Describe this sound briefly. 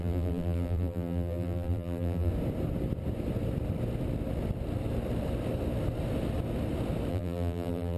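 Quad bike engine running steadily while riding along the road at cruising speed, mixed with a dense low rumble of wind and road noise on the onboard camera's microphone.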